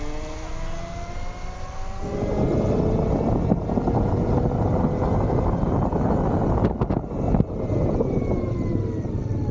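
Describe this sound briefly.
Electric bike's brushless DC motor, rewound from a drill press's single-phase induction motor and driving the rear wheel through a belt, whining as it runs.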